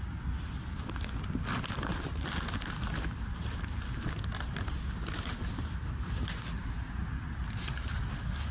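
Paper gift bag rustling and crinkling as it is carried and handled, in scattered short crackles over a low steady rumble.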